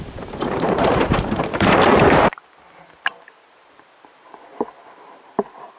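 Rushing water and wind noise with sharp splashes and clicks on the microphone of a camera at the lake surface, getting louder until it cuts off suddenly about two and a half seconds in as the camera goes under. After that only a faint, muffled underwater hush with a few soft knocks.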